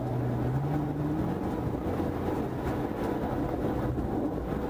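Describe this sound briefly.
Patrol car running at high speed on the highway, heard from inside the cabin: a steady, loud rush of engine and tyre-on-road noise.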